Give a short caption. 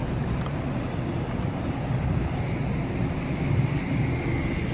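Heavy rain and floodwater rushing through a street, a loud, steady noise.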